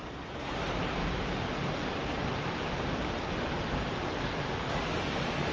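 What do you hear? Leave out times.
Rushing water of a rocky creek and its small waterfall, a steady hiss.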